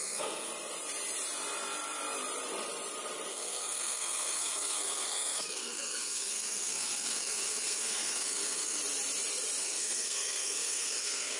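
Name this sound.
cut-off saw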